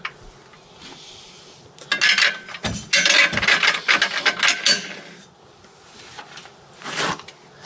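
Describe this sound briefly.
Hand assembly of a steel sawmill frame: scattered metallic clicks and a few low knocks, broken by several bursts of rapid ratchet clicking.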